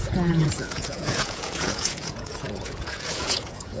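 Dry grass stems crackling and rustling right against a phone's microphone as the phone is handled and set down in the grass, with irregular crackles throughout. A brief murmur of voice comes just under a second in.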